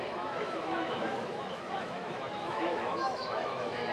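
Indistinct chatter and calls from several people's voices, overlapping with no clear words.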